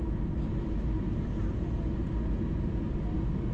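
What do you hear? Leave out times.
Airbus A320neo cabin noise heard from a window seat over the wing: a steady low rumble of engines and airflow with a faint hum, unchanging throughout.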